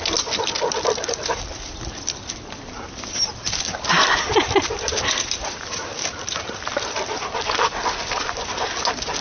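Dogs playing: panting and scuffling on the dirt and grass, with a brief dog whine about four seconds in.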